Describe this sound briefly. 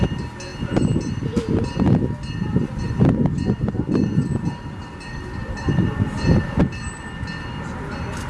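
Busy outdoor background of distant voices and wind.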